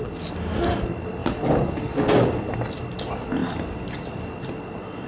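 Close-up eating sounds: chewing and lip smacks, with small irregular clicks as rice and curry are mixed and scooped up by hand from metal plates.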